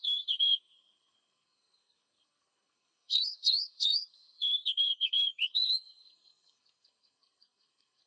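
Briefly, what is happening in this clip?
Female oriental magpie-robin calling.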